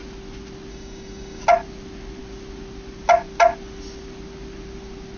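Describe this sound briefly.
Four short clicks as buttons on a Tesla Roadster's dashboard touchscreen are pressed, the last two in quick succession. A faint steady hum runs underneath.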